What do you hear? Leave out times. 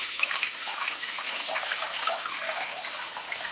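Water from a dehumidifier's collection tank poured in a steady stream into a stainless steel bowl, splashing into the water already there.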